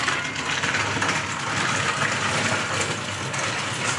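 A motor vehicle engine running steadily at idle, a continuous low hum under a dense, even noise.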